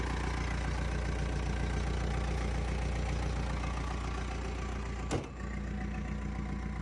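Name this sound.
backhoe engine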